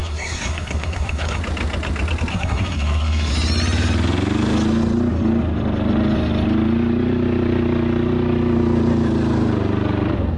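Arctic Cat diesel ATV's two-cylinder diesel engine running at low revs, then accelerating about four seconds in and holding a steady high-rev drone at its top speed, easing off just before the end.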